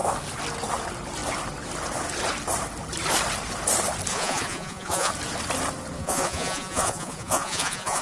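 Footsteps crunching on loose pebbles, coming closer and louder toward the end, over a steady hiss of wind and lapping lake water.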